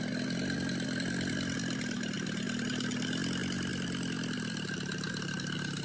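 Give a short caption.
Mahindra Arjun 555 DI tractor's diesel engine labouring as it pulls a heavily loaded trolley.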